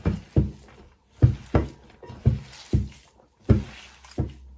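Bare hands kneading and squeezing a wet raw meatball mixture of ground meat, grated potato and onion in a baking pan, making irregular squishing thuds about every half second.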